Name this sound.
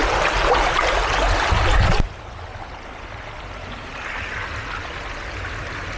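stream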